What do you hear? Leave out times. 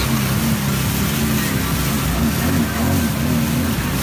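Jet ski engines running over rushing water and wind noise. The nearest engine's pitch rises and falls repeatedly with the throttle.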